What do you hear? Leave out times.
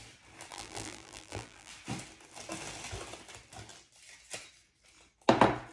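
Ceramic wax warmer being handled: scattered light clinks and knocks.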